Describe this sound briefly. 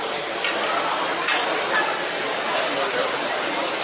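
A gouge cutting into a large wooden bowl blank spinning on a wood lathe, a steady rough hiss of shavings being peeled off, under the chatter of a crowd.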